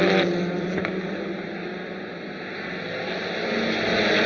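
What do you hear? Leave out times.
TCR touring cars' turbocharged four-cylinder engines at race pace.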